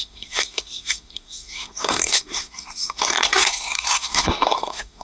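Pages of a picture book being handled and turned: faint paper rustling and crinkling in short bursts, the busiest stretch a little past the middle.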